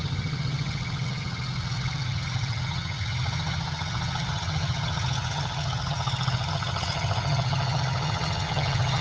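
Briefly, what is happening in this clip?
Massey Ferguson 240 tractor's three-cylinder diesel engine running steadily under load while pulling an 18-disc harrow.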